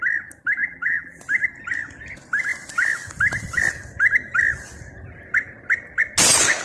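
European bee-eaters calling, a quick run of short rolling calls, about three a second. A loud brief rush of noise breaks in just before the end.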